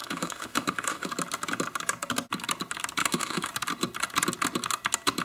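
Fast continuous typing on a Womier WK61 60% mechanical keyboard with linear red switches and pudding keycaps: a dense run of crisp key clicks, pretty quiet, with a momentary pause about two and a half seconds in.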